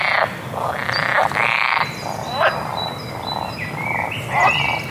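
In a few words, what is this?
frog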